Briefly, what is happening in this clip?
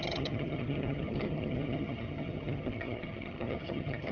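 Iceboat's runners rumbling and scraping over the lake ice, with the hull and fittings rattling and clicking.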